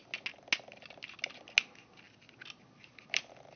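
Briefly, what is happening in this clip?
Small plastic clicks and snaps of an MP-54 Reboost Transformers figure's joints and panels being moved by hand as it is transformed, with light handling rustle.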